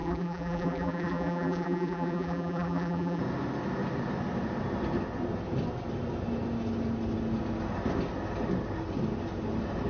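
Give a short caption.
Scania double-decker bus on the move, heard from inside the lower deck: engine and drivetrain running, with a note that steps up and down in pitch several times.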